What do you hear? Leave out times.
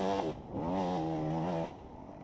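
Enduro motorcycle engine revving up and down again and again as the bike is ridden off-road, with a few sharp knocks along the way.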